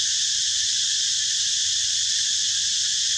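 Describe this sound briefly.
Steady, high-pitched drone of an insect chorus that holds unchanged throughout.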